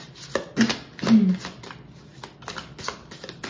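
A deck of tarot cards being shuffled by hand: a quick, uneven run of card slaps and clicks that thins out near the end.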